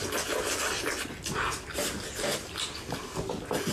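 Close-miked eating sounds: a person biting and chewing braised meat off the bone, with a quick string of wet mouth smacks and clicks.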